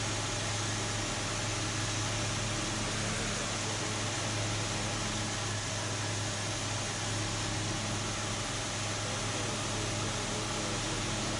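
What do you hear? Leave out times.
A light aircraft's engine and propeller droning steadily, heard from inside the cockpit, with a strong low hum and no change in pitch.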